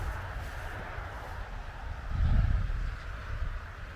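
Outdoor background noise: a steady low rumble under a steady hiss, with a louder low rumble that swells for about a second, about two seconds in.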